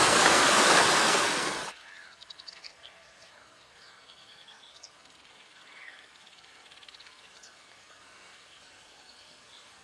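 A loud, steady rushing noise cuts off abruptly about one and a half seconds in. After it come faint calls of birds: quick high ticking trills and short chirps over a quiet outdoor background.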